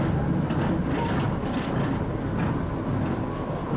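Vintage tram running along its line, heard from inside the car: a steady low rumble of the wheels and running gear on the rails, with frequent clicks and rattles of the car body. A brief high-pitched tone sounds near the end.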